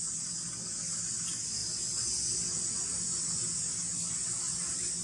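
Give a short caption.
Steady high-pitched chorus of insects buzzing without a break, with a few short faint ticks.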